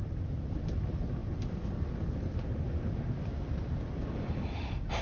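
A steady deep rumble, with a brief breathy rush a little after five seconds in.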